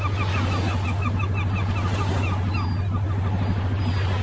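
Steady low boat-engine drone that starts suddenly, with quick repeated bird calls, about five short notes a second, above it.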